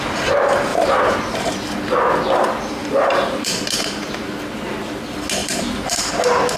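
A dog barking several short times in the background, with sharp clicks of a screwdriver against the plastic oil-filter cap about three and a half seconds in and again near the end.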